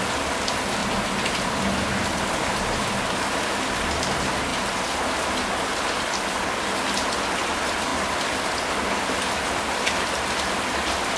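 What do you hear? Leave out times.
Steady heavy rain falling, a dense even hiss of drops on surfaces.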